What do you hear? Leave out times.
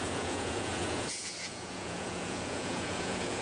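Loram rail grinding train passing, its grinding stones working the rails: a steady grinding noise over a low engine hum.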